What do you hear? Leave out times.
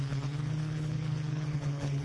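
Yuneec Typhoon Q500 4K quadcopter's motors and propellers humming steadily.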